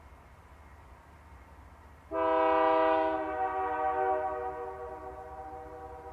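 Canadian Pacific freight locomotive's air horn sounding, a chord of several steady notes. It starts suddenly about two seconds in, is loudest for about a second, then slowly fades while still sounding.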